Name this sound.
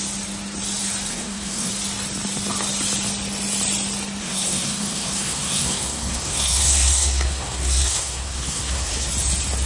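pump sprayer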